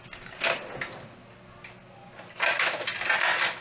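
Handling noise of small hard parts: a faint click about a second in, then a run of quick rattling clicks and clatter near the end.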